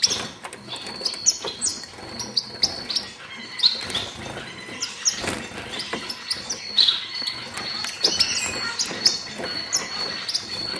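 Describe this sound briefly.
A flock of star finches chirping: many short, high, downward-sweeping calls overlapping.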